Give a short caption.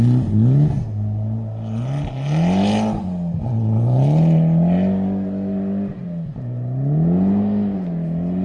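Rally car engine revving hard, its pitch climbing and dropping again and again through gear changes as it slows for a tight turn and accelerates away.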